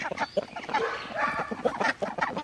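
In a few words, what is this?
chicken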